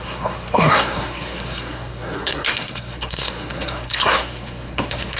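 Hand ratchet on a long socket extension loosening a 13 mm starter mounting bolt: short bursts of ratcheting and metal scraping about a second apart, over a steady low hum.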